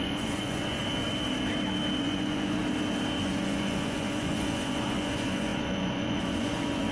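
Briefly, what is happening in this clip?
PVC sheet extrusion line running: a steady machine hum with a thin high whine over an even rushing noise, from the line's motors and roll drives.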